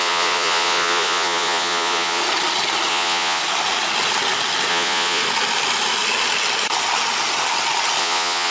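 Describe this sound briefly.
Dongcheng corded jigsaw running steadily, its reciprocating blade sawing through a wooden plank along a curve to cut out a round hole.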